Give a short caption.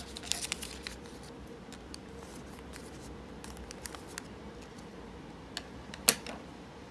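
Folded origami paper handled and rustling.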